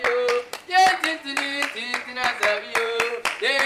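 Hand clapping in a quick, steady beat, with voices singing a chant over it.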